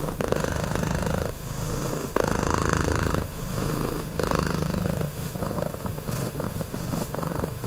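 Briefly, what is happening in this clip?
Domestic cat purring quietly and steadily.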